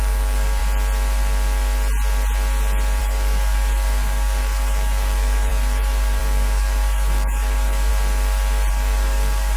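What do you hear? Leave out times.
Steady low electrical mains hum with buzzing overtones.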